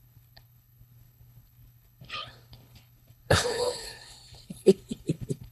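Grey tabby cat vocalising while it bites and plays with a hand: a short chirp about two seconds in, a louder meow-like call a second later, then a quick run of about six short chirps.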